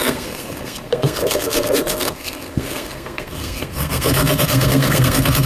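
Nylon-bristled nail dust brush scrubbing filing dust off a freshly filed gel nail in quick back-and-forth strokes, briefly at the start and again from about three and a half seconds in, quieter in between.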